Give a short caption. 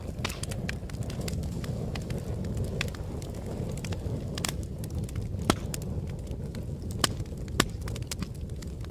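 Wood campfire crackling, with irregular sharp pops over a steady low rush.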